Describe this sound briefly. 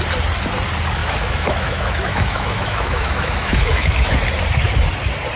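Shallow creek water trickling over a flat sandstone bed, with a low rumble underneath.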